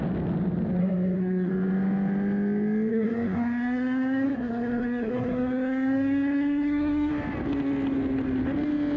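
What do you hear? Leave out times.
2008 Kawasaki ZX-10R's inline-four engine pulling hard on a race track, its pitch climbing with a short dip at each upshift.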